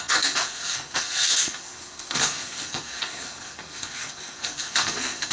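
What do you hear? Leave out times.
Shower curtain rustling and scraping as a cat climbs and hangs on it by its claws, in irregular bursts.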